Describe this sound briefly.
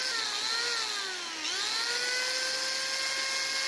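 Electric angle grinder shaping carved wood: a high motor whine that sags in pitch each time the disc bites and recovers as it is eased off.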